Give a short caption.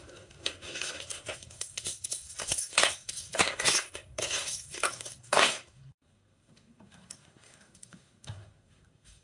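Rapid, irregular clicking and clinking as a small parrot scrambles and plays on a hard wooden floor.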